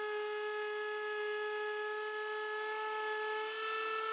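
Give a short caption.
A few light knocks of plywood being handled.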